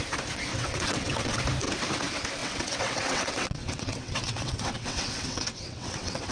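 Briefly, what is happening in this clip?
Palm-leaf strips rustling and crackling as they are handled and woven by hand.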